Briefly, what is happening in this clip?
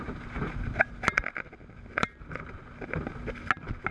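A rigid inflatable speedboat driven by twin Yamaha 350 hp four-stroke V8 outboards running at speed, with a steady engine drone under rushing water and air. Frequent sharp thuds and splashes come as the hull slaps through the chop.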